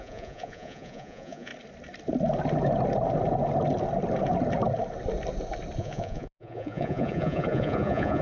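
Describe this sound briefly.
Underwater ambience.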